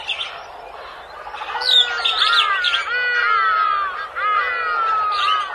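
Birds chirping: many quick, curved calls overlap in a rapid repeating stream, beginning about one and a half seconds in.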